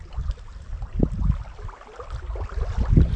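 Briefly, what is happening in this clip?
Wind gusting on the microphone in low rumbles.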